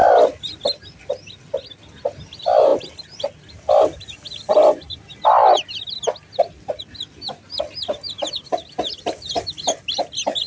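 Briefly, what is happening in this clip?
Broody mother hen clucking.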